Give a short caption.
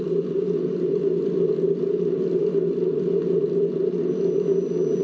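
Simulated car engine sound played by a GT Power RC sound module through its small speaker.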